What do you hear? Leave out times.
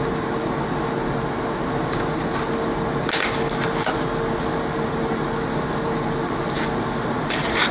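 Paper planner stickers being handled, peeled off their sheet and pressed onto the planner's pages: scattered soft rustles and small taps.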